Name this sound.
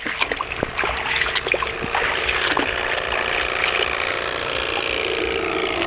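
footsteps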